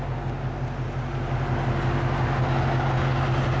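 A steady low mechanical hum, with a rush of noise that builds through the second half.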